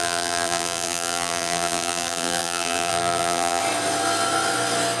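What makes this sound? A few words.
disc sander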